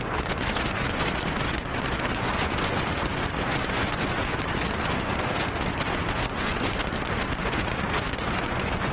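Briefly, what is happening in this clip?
Steady, loud wind rush on the onboard camera's microphone of a Talon FPV model airplane in flight, the airstream over the airframe covering any motor sound.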